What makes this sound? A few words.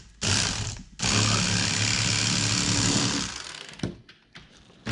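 electric knife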